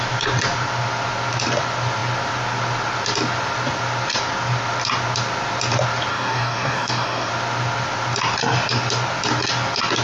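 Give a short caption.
Computer keyboard keys and mouse buttons clicking in irregular bursts of quick taps, with pauses between, over a steady low hum.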